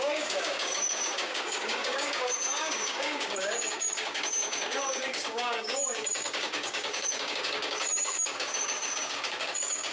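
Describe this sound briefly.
Pedal-powered scroll saw (a velosiped from about 1900) running, its reciprocating blade cutting a block of wood with a rapid, even rattle of strokes.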